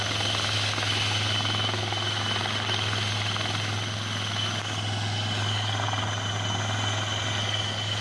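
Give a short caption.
Helicopter hovering low, its rotor and turbine running steadily with a constant high whine.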